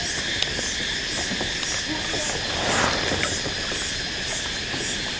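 Steady chorus of insects from the mangroves, a high buzzing with a faint regular pulsing. A kayak paddle splashes briefly about two and a half seconds in.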